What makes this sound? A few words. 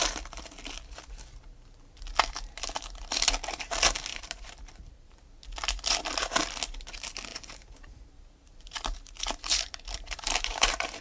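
card pack wrapper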